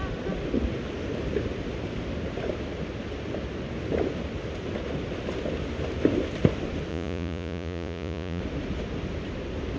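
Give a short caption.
Steady rush of a flowing creek.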